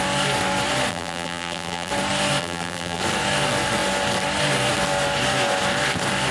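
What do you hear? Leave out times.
Backpack brush cutter's small petrol engine running steadily, its spinning nylon-line head cutting grass.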